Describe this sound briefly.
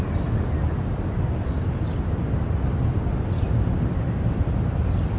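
Small birds chirping in short, scattered calls over a steady background rumble and hiss.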